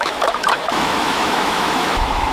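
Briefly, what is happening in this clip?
Eggs cracked on the rim of an iron wok.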